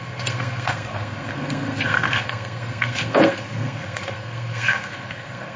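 A plastic parts bag and a paper sheet being handled on a treadmill deck: scattered crinkles and clicks, with one sharp knock about three seconds in.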